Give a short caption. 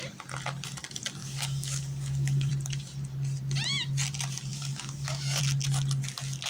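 Newborn kittens nursing on their mother: two short, high squeaky mews that rise and fall, amid soft rustling and small clicks as they shift about on a crinkly absorbent pad, over a low steady purr that comes and goes.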